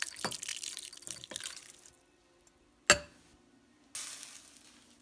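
A metal fork stirring ramen noodles in broth in a bowl: wet sloshing and small clinks for about two seconds, then one sharp clink of the fork against the bowl about three seconds in. Near the end comes a short hiss that fades, over a faint steady hum.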